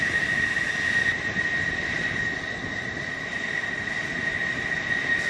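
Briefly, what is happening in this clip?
F-16 Fighting Falcon's jet engine running on the ground: a steady high whine over a rushing hiss.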